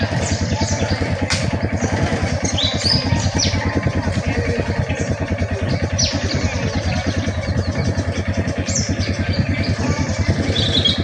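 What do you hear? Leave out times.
An engine idling with a steady, fast low pulse, while birds chirp repeatedly over it.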